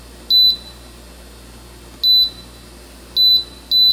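Ommo air fryer oven's touch control panel beeping as its cooking timer is raised a minute at a time: six short, high beeps, the last four in quick succession. A faint steady low hum lies under them.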